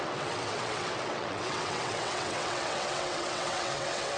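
Pro Stock four-wheel-drive pulling truck's engine running loud and steady at full throttle while it hauls the weight-transfer sled down the dirt track.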